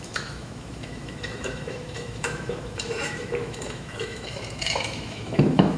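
Drinking pickle juice from a glass pickle jar, with small clinks and wet swallowing sounds. Near the end the glass jar is set down on the table with a couple of knocks.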